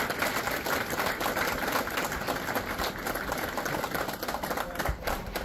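Audience applauding, a dense patter of clapping hands that thins to a few scattered claps near the end.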